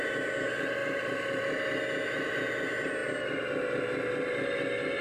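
Hydraulic pump and motor of a scale RC hydraulic excavator running steadily with a high whine while the boom raises a full bucket of dirt. The pitch shifts slightly about three and a half seconds in.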